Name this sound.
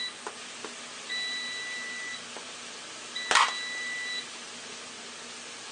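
air fryer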